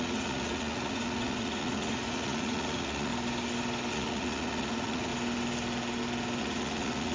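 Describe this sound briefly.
16mm film projector running: a steady mechanical whirr with a constant low hum, unchanging throughout.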